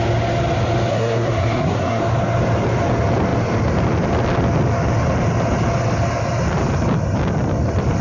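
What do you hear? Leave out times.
Caterpillar PM102 cold planer's diesel engine running: a loud, steady drone.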